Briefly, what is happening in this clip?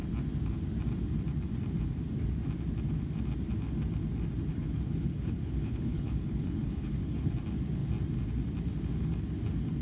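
Airliner cabin noise in flight: the steady, deep rumble of jet engines and rushing airflow heard from a window seat, with no change in pitch or level.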